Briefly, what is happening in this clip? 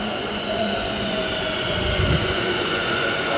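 Tobu 50090-series electric train pulling away: the traction motors' inverter whine sets in as several tones climbing in pitch as it gathers speed.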